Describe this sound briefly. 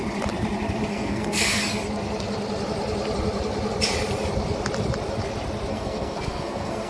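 Diesel engine of a Hudswell Clarke shunting locomotive running steadily as it draws up to its coaches.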